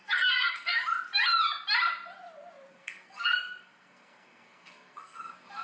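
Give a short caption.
Puppy in a wire crate giving short, high-pitched yips.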